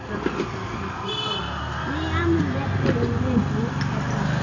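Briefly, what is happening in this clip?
A motor vehicle passing along the street.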